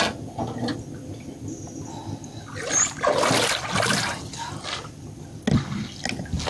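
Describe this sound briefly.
Water splashing and dripping as a freshly caught boga is handled and unhooked in the shallows, with a few sharp knocks.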